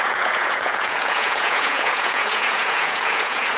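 Theatre audience applauding: dense, steady clapping from a large seated crowd, easing off near the end.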